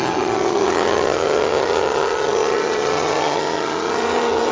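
572-cubic-inch big-block Chevy V8 making a dyno pull under load, its revs climbing steadily through a sweep from 3,000 toward 6,500 rpm. Near the end the revs drop sharply as the pull ends.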